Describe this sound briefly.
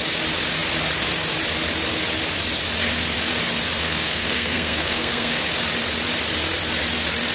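Air-fed gravity spray gun hissing steadily as it sprays paint onto a plastic car bumper, over a steady low hum.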